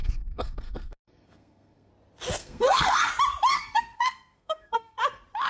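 Wind rumbling on the microphone for about a second, then, after a short gap, a person laughing hard in loud, pitch-bending bursts with gasps for breath.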